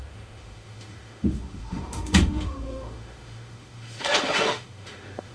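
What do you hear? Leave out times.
Metal kitchenware being handled: a single knock.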